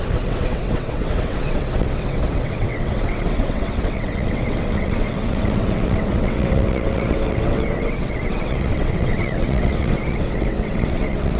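Motorcycle being ridden at road speed: the engine running steadily under heavy wind rush on the bike-mounted microphone.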